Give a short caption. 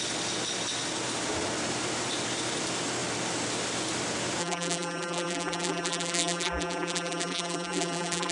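Steady din of factory machinery running, with a few light clicks scattered through it.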